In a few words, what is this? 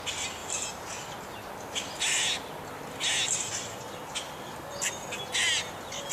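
animal calls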